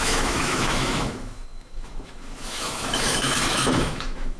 Sound effects > Objects / House appliances
FOLYProp-Tascam DR05 Recorder, CU Curtain, Shower, Old Fashioned, Open, Close Nicholas Judy TDC
An old-fashioned shower curtain opening and closing.
close, curtain, foley, old-fashioned, open, shower, Tascam-brand, Tascam-DR-05, Tascam-DR05